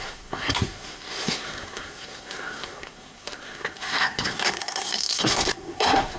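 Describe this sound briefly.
An axe chopping into a log.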